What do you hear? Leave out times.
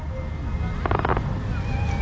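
Fireworks bursting.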